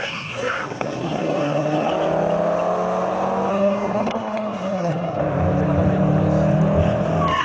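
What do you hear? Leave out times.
A Fiat Marea Turbo and a turbocharged Honda Civic coupe launching off the drag-strip start line and accelerating hard, engine pitch climbing through the gears.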